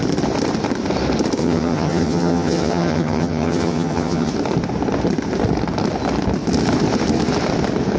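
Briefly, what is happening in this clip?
Unbroken barrage of fireworks and firecrackers going off all across a neighbourhood, countless bangs and crackles blending into one steady, dense crackle with no let-up.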